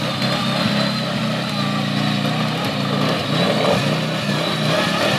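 Side-by-side UTV engine running under load and revving up and down as the buggy works its way out of a muddy ditch on a tow line.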